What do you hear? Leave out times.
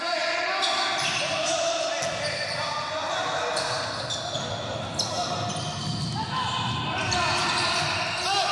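Basketball bouncing on a hardwood gym floor during free throws and play, with players' and spectators' voices echoing in the large hall.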